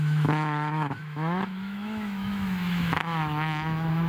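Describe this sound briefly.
KIA Picanto rally car's small petrol engine revving hard under full throttle, its pitch climbing through the gears and dropping at each upshift and when the driver lifts off.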